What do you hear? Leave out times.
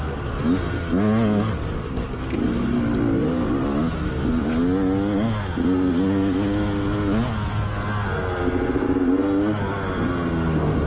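2020 Yamaha YZ125X's 125 cc two-stroke single-cylinder engine revving up and dropping back over and over.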